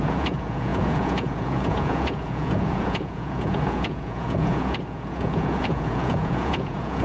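Heavy rain drumming on a car's roof and windshield, heard from inside the car, with the windshield wipers sweeping and clicking about once a second. A low steady hum runs underneath.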